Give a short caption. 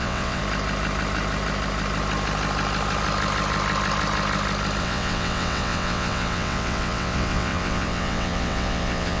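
Ford 6.7 Power Stroke V8 turbodiesel idling steadily, running with its turbo's cold-side intake hose refitted after it blew off, and making no boost.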